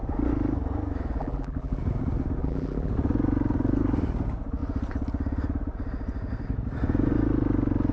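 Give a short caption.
Hero XPulse 200 4V motorcycle's single-cylinder engine running while the bike is ridden on a rough off-road trail.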